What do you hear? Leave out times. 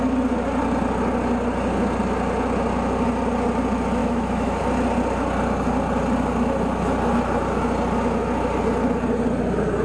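Engine and pump of a high-pressure sewer jetter running steadily under load.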